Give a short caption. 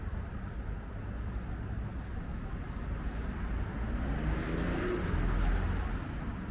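City street traffic: a steady low rumble of cars.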